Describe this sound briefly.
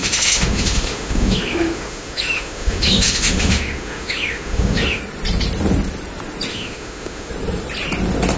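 Flock of budgerigars chirping and chattering.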